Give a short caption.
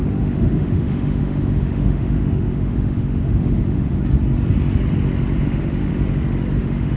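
Street traffic with a steady low rumble.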